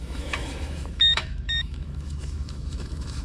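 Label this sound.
metal detector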